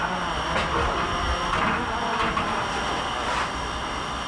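A VR class Hr1 'Ukko-Pekka' steam locomotive stands with steam up, giving a steady hiss and rumble with a faint knock about once a second.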